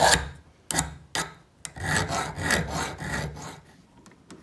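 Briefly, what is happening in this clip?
A hand file rasps back and forth across the steel jaw of a 1950s HAZET open-ended wrench held in a bench vise, in fast continuous strokes with a ringing tone from the metal.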